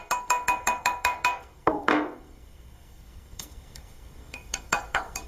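Quick light taps of a plastic mallet on a ring sitting on a steel ring mandrel, about eight a second, each with a short metallic ring from the mandrel, reshaping a ring bent slightly out of round. The tapping stops for about three seconds midway, then starts again.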